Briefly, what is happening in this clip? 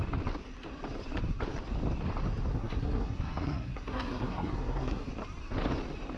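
Mountain bike running fast down a dirt trail: wind rushing over the camera microphone, tyres rolling over the ground, and the bike rattling and knocking over bumps.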